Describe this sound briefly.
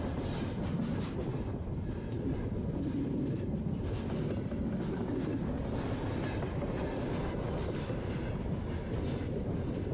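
Freight train wagons rolling directly over the rails at close range, wheels clattering and the cars rumbling steadily.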